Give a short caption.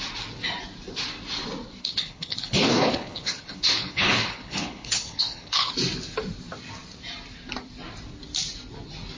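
Hand tools and compression-tester fittings clicking and clinking irregularly against the cylinder head of a bare diesel engine as the gauge is moved to the next cylinder.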